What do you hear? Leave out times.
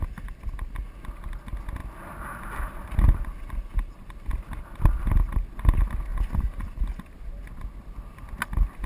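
Steel hardtail mountain bike riding rough dirt singletrack: tyres crunching over dirt and rocks, the bike rattling with frequent knocks over bumps, and wind rumbling on the microphone.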